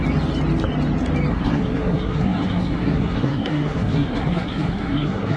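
A brood of young chicks peeping faintly and sporadically, over a steady low hum.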